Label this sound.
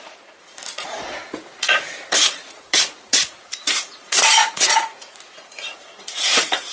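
hammer on anvil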